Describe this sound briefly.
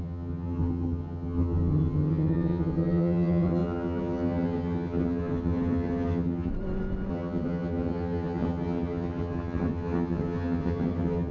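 Supercharged 1.6-litre four-cylinder engine of an R53 Mini Cooper S heard from inside the cabin under hard track driving.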